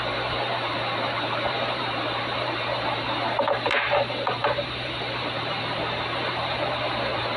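Steady hiss with a low hum underneath, and a handful of small, sharp clicks about three and a half seconds in as the gel polish bottle and brush are handled.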